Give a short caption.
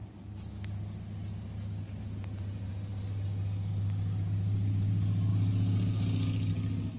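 King of Fans Explorer II five-blade ceiling fan running, a low hum with a rush of air from the blades.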